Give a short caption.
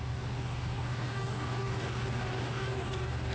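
Natural-gas engine-generator running steadily at speed, a constant low drone.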